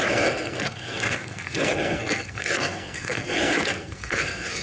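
Footsteps crunching through dry grass stubble at a walking pace, a string of short crunches.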